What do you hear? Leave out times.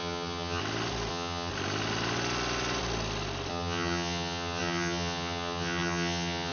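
Goldoni 240 Universal tractor's diesel engine running after standing unused for a long time, heard close to its exhaust pipe.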